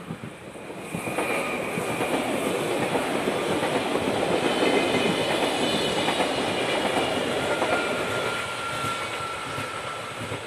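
Intercity electric multiple unit passing on the rails: a steady rumble of wheels on track that builds about half a second in and fades toward the end, with a thin high whine on top.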